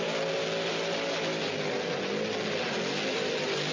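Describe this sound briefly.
Supercharged engine of a Dodge panel truck held at high revs through a burnout, its rear tyres spinning on the pavement: a steady engine note that wavers slightly in pitch over a continuous hiss of tyre noise.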